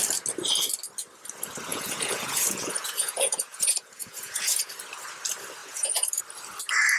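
Metal parts of a motorcycle front fork clinking and tapping as they are handled during reassembly, with a short high whine about six and a half seconds in.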